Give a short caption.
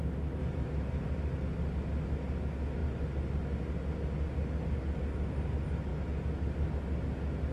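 Steady low engine and drivetrain rumble heard inside the cabin of a New Flyer Xcelsior XD60 articulated diesel bus.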